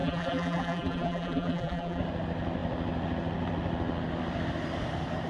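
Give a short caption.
Helicopter running steadily on the ground, its engine and rotor loud and even throughout.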